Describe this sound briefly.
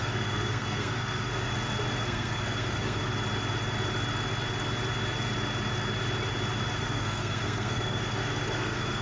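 Aquarium air pump running with a steady low hum and a thin high whine over it.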